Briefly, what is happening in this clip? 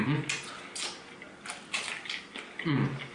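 A person chewing crisp fried tortilla food with the mouth closed, giving scattered sharp crunching clicks.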